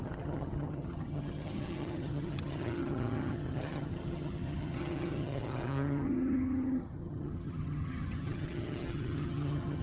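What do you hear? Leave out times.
KTM 250 SX-F's single-cylinder four-stroke engine ridden hard, its pitch climbing again and again and dropping back as it is run up through the revs and the throttle rolled off.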